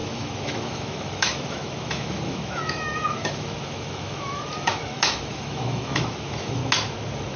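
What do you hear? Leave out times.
Eating at a shared platter: lip smacks, chewing and the clicks of a spoon and fingers on food and plate.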